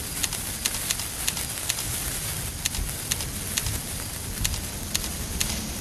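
Handheld sparklers fizzing and crackling: irregular sharp pops, several a second, over a steady hiss and a low rumble.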